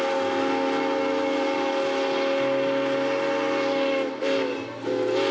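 Chime steam whistle of narrow-gauge K-36 steam locomotive No. 480 blowing a long, loud blast as the engine approaches. It wavers and breaks off briefly about four seconds in, then sounds again.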